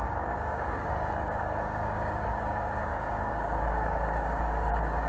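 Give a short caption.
Jet boat's engine running under way at a steady cruise, with water and hull noise, heard aboard the boat.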